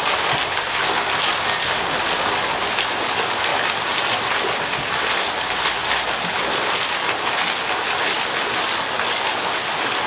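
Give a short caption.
Pond fountain jet spraying up and falling back onto the water surface: steady, unbroken splashing.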